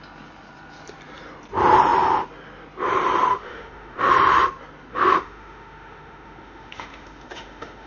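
Four loud, breathy huffs of breath close to the microphone, each about half a second long and a little over a second apart.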